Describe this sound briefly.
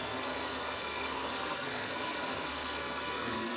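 Hafco HM 54GV milling machine running with an end mill cutting aluminium: a steady machine noise with a high, steady whine.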